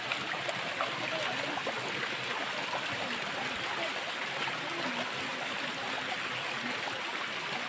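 Small waterfall spilling over rocks into a shallow pool: a steady, continuous splashing and running of water.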